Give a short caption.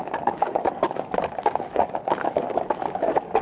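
A group of horses at a slow ride, their hoofbeats overlapping into a dense, continuous clip-clop.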